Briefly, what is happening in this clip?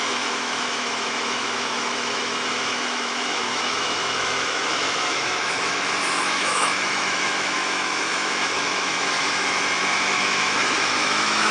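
Hyosung Comet GT250R's 250 cc V-twin engine running at low revs in slow traffic, over wind and road noise.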